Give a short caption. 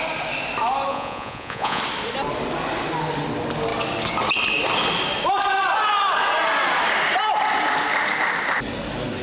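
Badminton rally.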